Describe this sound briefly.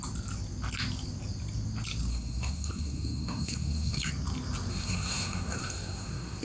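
Close-up chewing and mouth sounds of a person eating a sayur rebung (young bamboo shoot) meal, with a metal spoon clicking against the glass bowl many times.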